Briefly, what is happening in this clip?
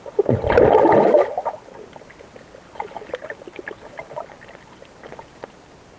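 Muffled sound of shallow seawater heard through an underwater camera: faint scattered clicks and ticks.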